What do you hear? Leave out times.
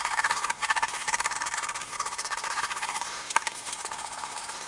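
Wooden claw-hammer handle being sanded by hand in quick back-and-forth strokes, a steady rapid rasping.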